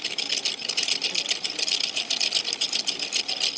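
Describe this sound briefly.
Laser-cut thin wooden gears (an outer ring gear and two inner gears) clattering their teeth together in a rapid rattle as the set spins.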